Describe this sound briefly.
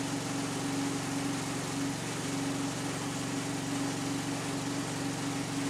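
1985 Wood-Mizer LT-30 portable band sawmill running steadily under load, its engine driving the band blade through a log.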